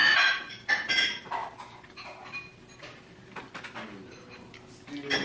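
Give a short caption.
Light clinks and rustles from handling food containers and utensils at a table.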